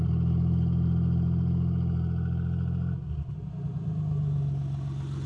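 Chevy Monte Carlo engine revved and held steady through a Flowmaster dual-exit muffler. It drops back to idle about two and a half seconds in.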